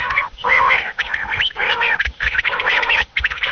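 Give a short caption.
Quails calling over and over in a dense, rapid stream of calls.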